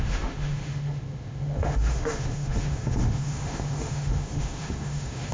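Cloth rubbing over a whiteboard, wiping off marker writing: an even rubbing hiss that settles in about one and a half seconds in, after a couple of light knocks.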